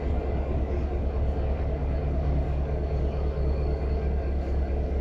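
Bangladesh Railway 6600-series diesel locomotive idling, a steady low engine hum.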